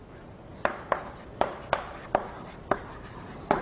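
Chalk writing on a blackboard: about seven sharp, short taps and strokes at an uneven pace, starting about a second in.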